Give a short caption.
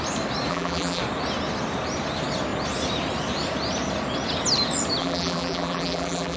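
Many small birds chirping in short, high, falling calls over steady background noise.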